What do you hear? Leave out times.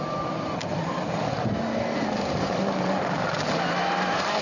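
Turbocharged rally car engine revving hard as the car accelerates along a gravel road, its note rising in pitch.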